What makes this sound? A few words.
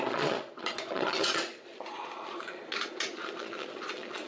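clatter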